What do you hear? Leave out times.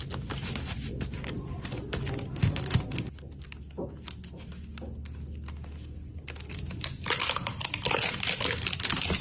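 Paper crinkling and crackling with scattered small clicks and taps.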